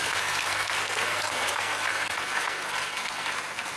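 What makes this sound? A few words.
audience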